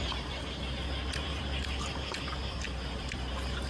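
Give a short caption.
Eating sounds.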